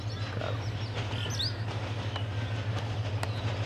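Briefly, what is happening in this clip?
Approaching diesel passenger train rumbling steadily as it nears, growing slowly louder, with a few bird chirps over it.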